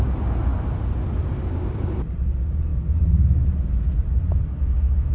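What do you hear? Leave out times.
Low, steady rumble of a car idling in a drive-thru lane.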